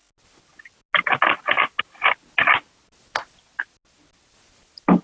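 A quick run of about ten sharp taps over a video call, then two single knocks, with silence in between.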